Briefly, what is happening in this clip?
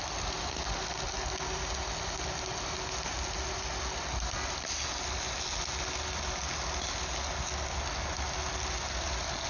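Charcoal grill fire crackling under raw chicken and bread, with a few sharp pops.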